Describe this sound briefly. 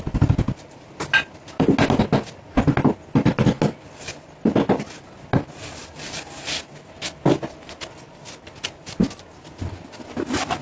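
Knocks, taps and scraping from hands and a tool working on a plywood subwoofer enclosure.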